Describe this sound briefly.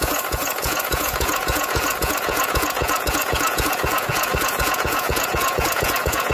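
Lister B single-cylinder stationary engine running steadily, its firing beats coming evenly and quickly.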